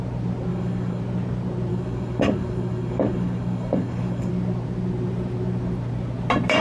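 Light kitchen-utensil clatter: three separate taps, then near the end a quick cluster of louder clinks with a short ring, as a silicone spatula and hands knock against a stainless steel mixing bowl and a foil baking pan. A steady low hum runs underneath.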